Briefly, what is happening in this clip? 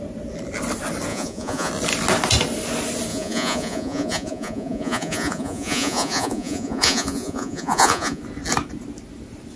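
Clicks, knocks and rubbing of a plastic portable blender bottle and its base as it is picked up, tipped and turned over in the hands.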